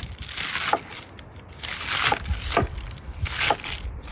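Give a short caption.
Cabbage sliced into shreds with a large kitchen knife on a wooden cutting board.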